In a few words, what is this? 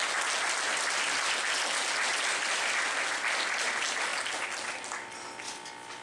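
applause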